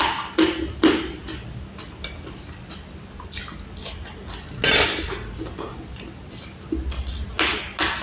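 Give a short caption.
Eating sounds: chewing of raw leunca (black nightshade) berries and rice.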